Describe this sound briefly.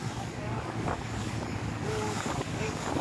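Wind buffeting the microphone of a camera aboard a moving boat, in irregular gusts over the boat's steady low hum and the wash of water.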